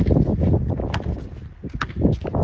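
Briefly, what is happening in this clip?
Footsteps and basketball thuds during play.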